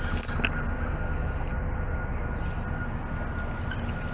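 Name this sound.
ambient noise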